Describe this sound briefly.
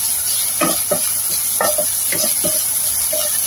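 Wooden spatula stirring and scraping sliced meat and onion in a nonstick frying pan, with frequent irregular clacks against the pan over a steady sizzle.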